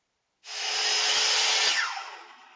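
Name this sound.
circular saw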